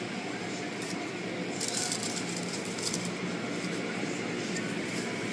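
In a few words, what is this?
car wash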